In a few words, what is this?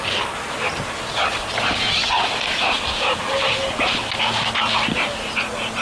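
dog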